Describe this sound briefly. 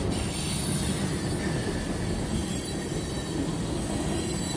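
Cars of a mixed CSX freight train (tank cars, covered hoppers and lumber-loaded flatcars) rolling past close by, a loud, steady noise of steel wheels on rail.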